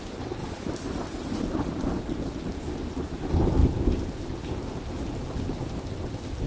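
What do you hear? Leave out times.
Thunderstorm: rolling thunder rumbling again and again over steady heavy rain.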